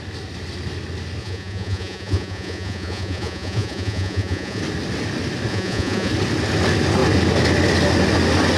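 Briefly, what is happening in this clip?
Locomotive-hauled passenger train of coaches rolling past close by, its wheels clicking over the rail joints.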